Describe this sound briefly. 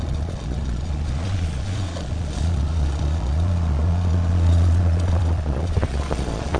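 Small off-road vehicle driving on a rough dirt trail: its engine runs as a steady low drone while loose body panels rattle.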